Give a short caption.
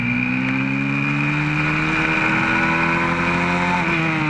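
YCF 125cc four-stroke pit bike engine at racing speed, heard on board: the pitch climbs through the gears with sudden drops at each upshift, and falls and rises again through the corners.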